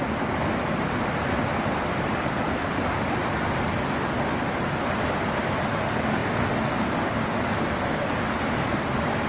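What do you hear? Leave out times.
Steady, unchanging rushing noise like static or running water, with no separate sounds standing out.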